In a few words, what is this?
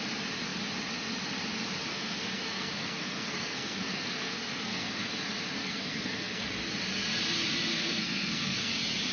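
machining center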